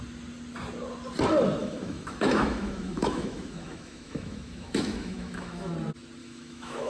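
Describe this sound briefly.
Tennis balls struck by rackets and bouncing on an indoor hard court during a doubles rally.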